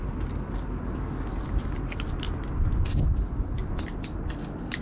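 Irregular sharp clicks and crackles over a low rumble, with a louder thump about three seconds in.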